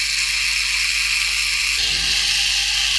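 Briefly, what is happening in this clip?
Small electric motor and plastic gearbox of a 1984 Tomy Dingbot toy robot, its gears freshly greased.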